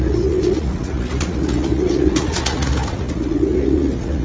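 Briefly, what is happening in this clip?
A loft of racing pigeons cooing.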